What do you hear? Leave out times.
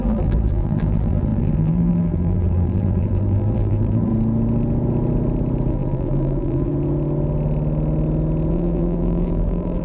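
Car engine and road noise heard from inside the cabin while driving.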